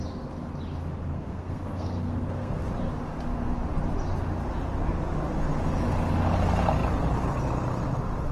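A motor vehicle passing along a street, its engine drone growing louder over several seconds, then easing off near the end.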